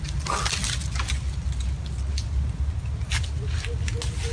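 Scattered clicks and rustles close to the microphone over a steady low rumble, with a faint repeated tone near the end.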